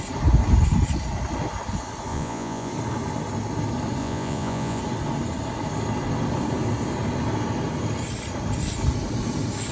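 Steady rumbling hiss of a gas fire burning under a pot of rice boiling in broth, with a few low thumps between a half and one and a half seconds in.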